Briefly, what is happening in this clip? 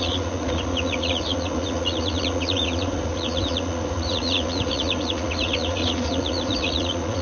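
A brood of young chicks peeping: many short, high, falling chirps scattered throughout, over a steady low hum.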